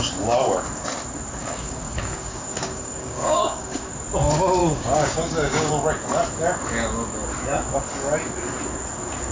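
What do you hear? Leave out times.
A steady high-pitched insect trill under distant voices, with scattered sharp knocks.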